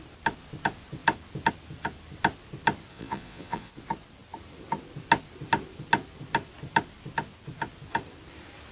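Clarinet keys closing over and over, the pads shutting on the tone holes with faint clicks about two and a half times a second, each with a short ring: the pad noise of Buffet Crampon E13 clarinets with standard double-skin pads.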